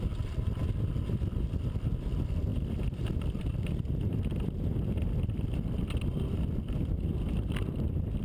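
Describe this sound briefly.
Mountain bike rolling fast down a rough dirt trail: steady wind rumble on the microphone, with the bike rattling and knocking over the ground.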